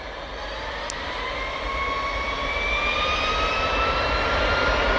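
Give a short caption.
Boeing 757 freighter's two turbofan engines spooling up to takeoff thrust.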